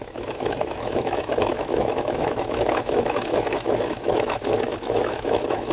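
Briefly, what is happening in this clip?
Spirograph drawing: a pen set in a plastic gear wheel is driven round inside a toothed plastic ring, the teeth clicking against the ring and the pen scratching the paper in a continuous fine rattling whir.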